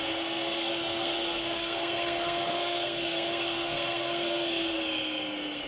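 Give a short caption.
Electric food processor running at high speed, chopping meat and onions into a meatball mixture.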